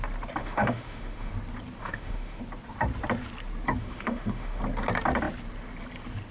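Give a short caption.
Sprint kayak being paddled.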